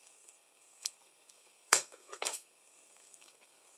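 Scissors cutting a rubber band: one sharp snip about halfway through, with a faint click before it and a few small clicks just after from the blades and handling.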